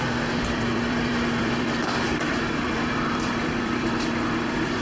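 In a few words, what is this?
door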